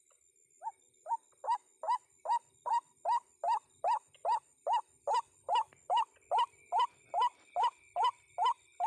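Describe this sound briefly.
White-breasted waterhen calls played back as a hunter's lure.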